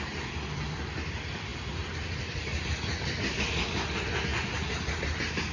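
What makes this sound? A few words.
freight train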